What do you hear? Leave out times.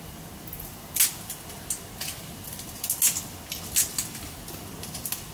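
About a dozen sharp, crisp clicks and snaps at uneven intervals over a quiet background.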